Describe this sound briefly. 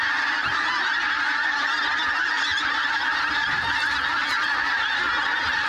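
A large flock of pink-footed geese calling together overhead, a dense, unbroken chorus of high honks with no pause.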